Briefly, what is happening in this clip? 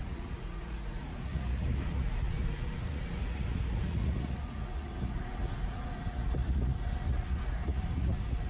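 Electric drive motor and screw-jack actuator of an aluminium crank-up tower running as it raises the tower.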